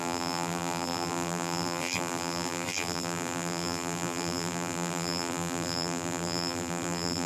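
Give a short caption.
Night insects chirping, crickets among them.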